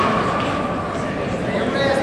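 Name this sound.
crowd voices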